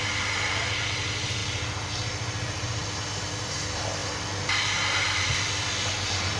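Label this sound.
hot air gun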